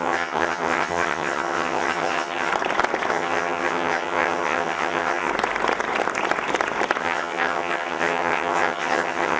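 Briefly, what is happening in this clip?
Theatre audience applauding a curtain call.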